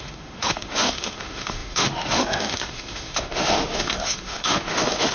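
Digging into loose volcanic cinders: the blade bites and scrapes through the gritty cinder over and over, a sharp crunch roughly every second, often in quick pairs.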